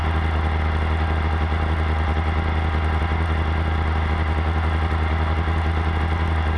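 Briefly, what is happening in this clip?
Formula SAE race car's engine idling steadily at close range, with no revving.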